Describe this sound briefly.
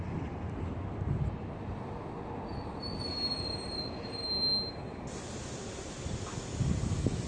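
NJ Transit commuter train rolling along the platform track.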